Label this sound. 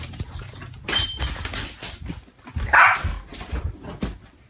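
dog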